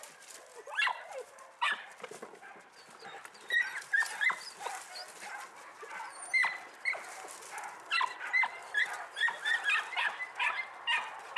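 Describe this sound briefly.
Three-month-old podenco puppies barking and yelping in quick series of short, high calls.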